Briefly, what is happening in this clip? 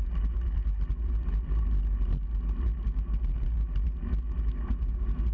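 Steady low wind rumble on a handlebar-mounted GoPro Hero3 as a bicycle rolls along a road, mixed with tyre and road noise.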